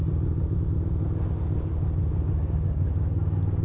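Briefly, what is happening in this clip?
2006 Ducati Monster 620's air-cooled L-twin engine running at low revs through a slow ride, its note rising and falling gently with the throttle.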